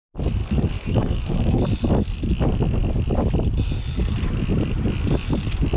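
Strong wind buffeting the camera microphone: a loud, dense low rumble with rapid irregular flutter, starting abruptly a moment in after silence.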